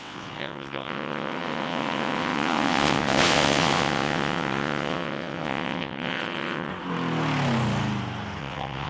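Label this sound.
car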